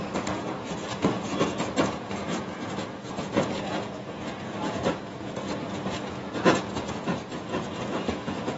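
Pen writing on a sheet of paper: faint, irregular scratching strokes.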